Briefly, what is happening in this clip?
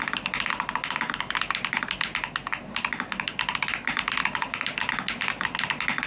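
Fast, continuous typing on a mechanical keyboard with lubed KTT Strawberry linear switches, in a stacked acrylic case with a top-mounted Gravoply plate, a three-layer tape mod and no foam.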